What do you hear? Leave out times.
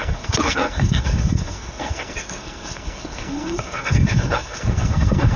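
Poodle puppies panting and making low rumbling play noises as they tussle.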